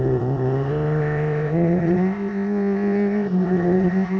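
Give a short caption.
Yamaha FZ6's inline-four engine through a loud Dominator aftermarket exhaust, accelerating hard. The pitch climbs and drops at about five upshifts.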